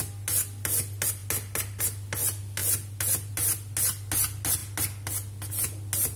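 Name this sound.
pencil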